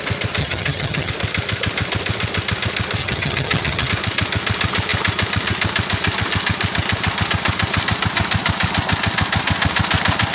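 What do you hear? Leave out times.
Paddy-field hand tractor engine running with a steady rapid beat, growing gradually louder.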